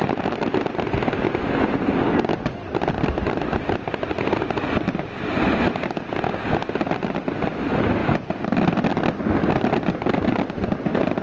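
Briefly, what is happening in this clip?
Aerial fireworks in a dense barrage: a continuous rapid stream of bangs and crackling from many shells bursting at once, with no pauses.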